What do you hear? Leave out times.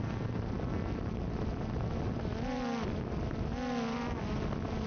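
Drone's electric motors and propellers whining over a steady rush of noise, their pitch wavering and sliding up and down as the drone manoeuvres.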